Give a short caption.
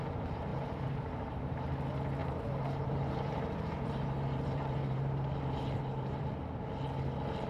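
Steady motor drone with a pitched hum over wind and surf noise.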